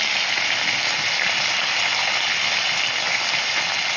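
Fish pieces frying in hot oil in a large iron pan: a steady sizzle with fine crackles.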